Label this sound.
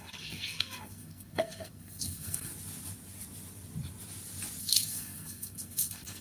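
pet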